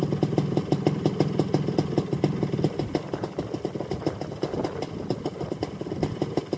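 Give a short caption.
Coaches of a passenger train clattering past over the rail joints.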